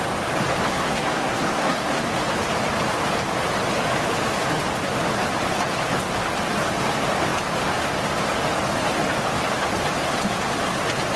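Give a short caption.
Heavy hail mixed with rain pelting paving, a path and garden plants in a steady, dense patter.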